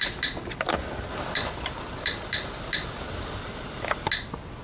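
GQ GMC-300E Plus Geiger–Müller counter clicking at irregular intervals, about two clicks a second. Each click is a detected radiation event, and the rate is raised well above background by the 2% thoriated tungsten welding electrodes beneath it.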